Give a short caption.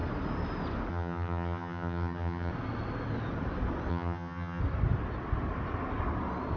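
Steady distant rumble of outdoor city ambience, swelling and fading slowly.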